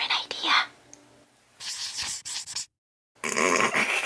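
A person whispering in two short breathy stretches, the second about two seconds in. A brief dead-silent gap follows before voices return.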